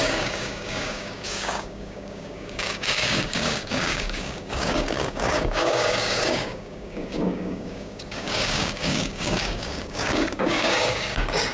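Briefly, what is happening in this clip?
A large kitchen knife sawing through a crusty, seed-topped whole-grain loaf on a wooden cutting board. Rasping back-and-forth strokes come in repeated bursts as the slices are cut.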